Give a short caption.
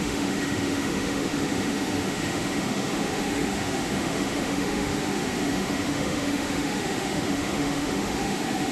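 IFB industrial dishwasher running: a steady rushing noise over a constant low hum, with a faint high whine, unchanging throughout.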